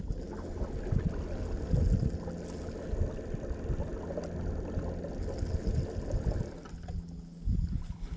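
A boat's motor running steadily, with gusts of wind buffeting the microphone.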